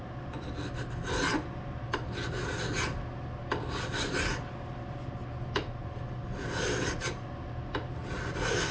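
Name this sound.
file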